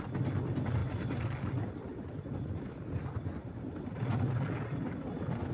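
A Cambodian bamboo train (norry) running along the rails. Its engine drones low and steady together with the rumble of the wheels on the track, swelling and easing a few times.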